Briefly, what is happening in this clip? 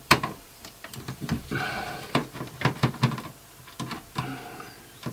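Irregular sharp metallic clicks and ticks with some scraping, as a screwdriver works small screws in the sheet-metal chassis of a Panasonic DMR-EZ45V VHS-DVD recorder.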